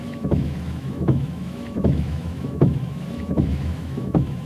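Car windscreen wipers sweeping, heard from inside the car. There is a knock at each end of the stroke, about every three-quarters of a second, and a faint thin tone rides on the sweeps over a steady low hum.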